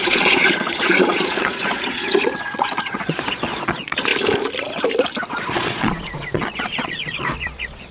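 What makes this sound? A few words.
pouring water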